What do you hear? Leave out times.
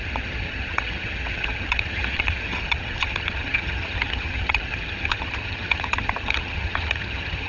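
Steady rush of a fast, swollen river running over rocks.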